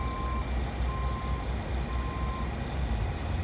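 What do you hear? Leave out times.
Mobile crane's engine running steadily while it hoists a glass panel.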